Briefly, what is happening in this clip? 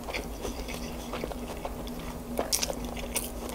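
Close-up biting and chewing of a Double Quarter Pounder dressed with fresh lettuce, tomato and Big Mac sauce.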